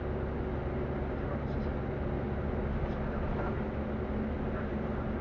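Vehicle engine and tyre noise heard from inside the cab while driving: a steady low drone with a constant hum.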